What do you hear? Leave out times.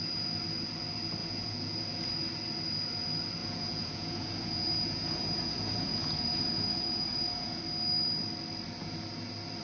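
Syil X7 CNC mill running its warm-up cycle with flood coolant spraying and splashing over the table and fourth axis, the nozzle set to cleaning mode.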